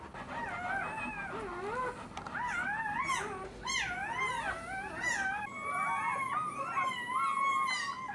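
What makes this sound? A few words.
puppy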